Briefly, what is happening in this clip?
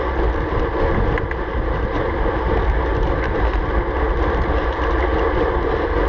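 Steady wind rush and rumble on a GoPro's microphone while riding a road bike at about 38–40 km/h.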